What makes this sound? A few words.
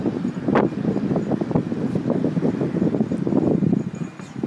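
wind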